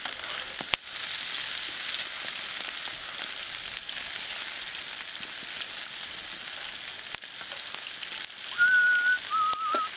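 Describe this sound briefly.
Seasoned pike and walleye pieces sizzling as they fry in a camp frying pan over a fire, with a few sharp clicks as a spatula turns them against the pan.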